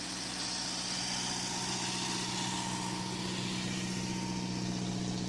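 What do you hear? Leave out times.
Onan 12.5JC generator set running steadily on propane, a constant engine hum that holds one pitch throughout.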